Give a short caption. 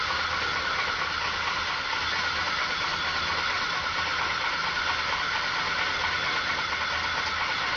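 Graco airless paint sprayer gun spraying paint in a steady, continuous hiss of atomised paint from the tip.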